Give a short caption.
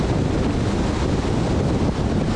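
Steady wind and road noise from a car driving, a constant low rushing sound with no change in level.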